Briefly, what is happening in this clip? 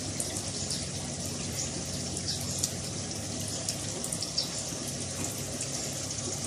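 Aquarium water running and splashing steadily: a hiss of falling water with small dripping ticks, over a low steady hum from a pump.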